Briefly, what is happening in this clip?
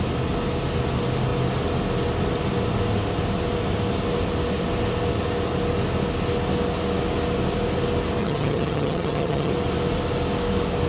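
Steady running noise of paint-shop machinery and air.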